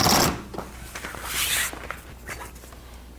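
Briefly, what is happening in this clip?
Industrial sewing machine stitching binding tape along a canvas zipper flap in short runs: one brief run.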